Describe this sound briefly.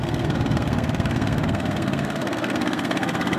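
Two-wheel walking tractor's single-cylinder diesel engine running steadily under load as it hauls a loaded trailer through deep paddy mud.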